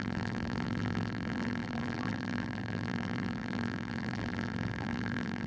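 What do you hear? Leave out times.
A small fishing boat's engine running steadily.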